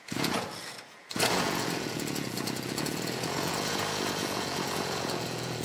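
Pimar brushcutter's small two-stroke engine starting: a brief burst of firing under a second in, then it catches at about a second and a half and runs steadily before stopping abruptly.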